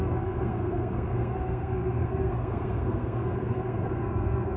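Steady low background rumble of room noise, with no distinct sound standing out.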